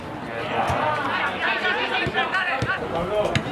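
Several players' voices calling out and talking on a football pitch during play, none of it clear words, with a sharp knock of the ball being struck right at the start and a few fainter knocks later.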